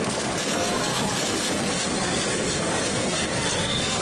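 Heavy ocean surf: a steady rushing hiss of a big wave breaking and spray on the water.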